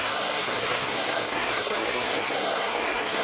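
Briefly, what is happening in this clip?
Eureka Flash corded stick vacuum running on its low setting, the motorized brush roll turning as the floor head is pushed back and forth over a floor mat. A steady rushing of motor and suction with a steady high whine over it.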